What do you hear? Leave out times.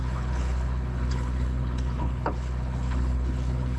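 Boat engine running steadily with a deep, even hum.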